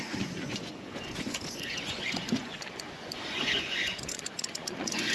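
Sea water sloshing against a small boat, with wind buffeting the microphone. One sharp knock comes about two and a half seconds in.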